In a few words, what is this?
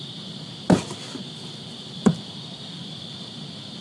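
crickets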